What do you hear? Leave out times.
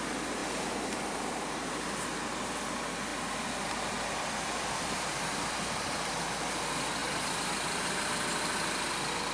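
Steady road-traffic and vehicle noise heard from inside a parked car's cabin.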